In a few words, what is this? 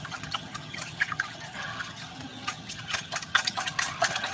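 rooster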